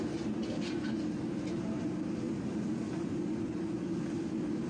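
Loud, steady rush of a high-output gas wok burner at full flame, with a few light scrapes of the metal ladle against the wok in the first second or so.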